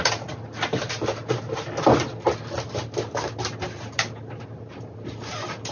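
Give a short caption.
Scattered clicks and knocks of household items being handled and set down.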